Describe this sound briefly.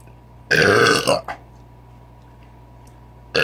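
A man belching after gulping malt liquor.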